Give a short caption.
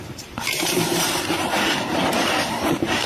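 Crunching of freezer frost.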